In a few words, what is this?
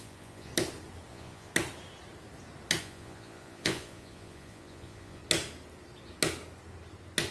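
chopping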